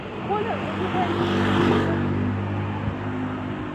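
A motor vehicle passes along the street, its engine hum and tyre noise swelling to a peak about two seconds in and then easing off.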